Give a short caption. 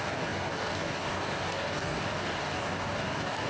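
Motorcycle engine running steadily at cruising speed, mixed with constant wind and road noise on the onboard microphone.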